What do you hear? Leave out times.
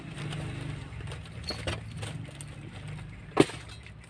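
Two kittens play-fighting in a wooden crate lined with newspaper: scattered rustles, crinkles and sharp knocks from paws and bodies on the paper, cartons and boards.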